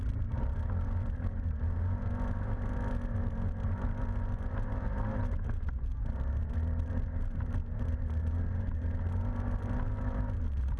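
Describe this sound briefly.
ATV engine running as the quad is ridden, its pitch rising and falling repeatedly with the throttle over a heavy low rumble.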